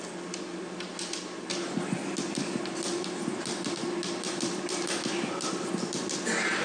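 Chalk tapping and clicking against a blackboard during writing: a quick, irregular run of sharp taps, several a second, over a steady low hum.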